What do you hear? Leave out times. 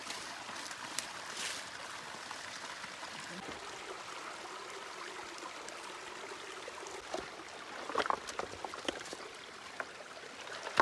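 Shallow mountain stream trickling steadily over rocks, with a few sharp knocks of stones being shifted by hand in the stream bed.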